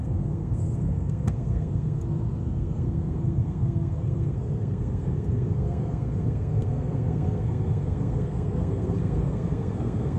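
Steady cabin noise of an Airbus A319 on approach, heard inside the cabin over the wing: a low, even rumble of the jet engines and air rushing past the fuselage. A faint tone climbs slightly in pitch midway, and there is a single light click about one and a half seconds in.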